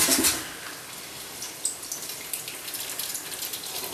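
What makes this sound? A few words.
pouring sweetcorn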